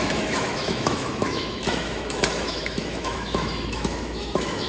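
Badminton rackets striking shuttlecocks: many sharp taps at irregular intervals from several courts, echoing in a large sports hall, with faint voices in the background.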